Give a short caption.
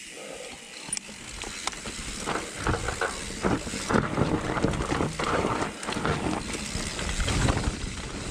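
Bicycle coasting with a busy mechanical clicking and rattling, typical of a freewheel ratchet and parts shaking over the road.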